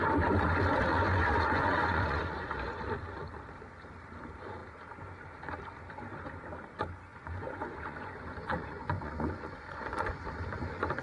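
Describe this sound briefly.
Rough sea water splashing and washing over a sea kayak's deck, heard through a GoPro's housing.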